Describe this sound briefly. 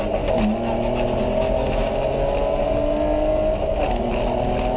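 Rally car engine heard from inside the cabin at full speed, its pitch climbing as it revs up and dropping back at each gear change, over steady road and tyre noise with a few sharp clicks.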